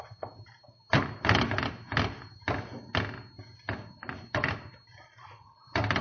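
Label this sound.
dough pressing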